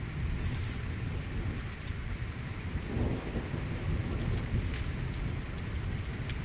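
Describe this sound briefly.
Heavy rain pouring down in a violent thunderstorm.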